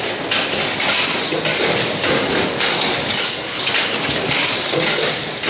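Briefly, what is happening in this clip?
Automatic cup shrink-packing machine running: its feeding mechanism clacks and knocks irregularly over a steady hiss.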